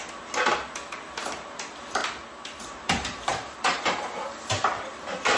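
Kitchen work sounds: about ten irregular knocks and clicks, the loudest near the end.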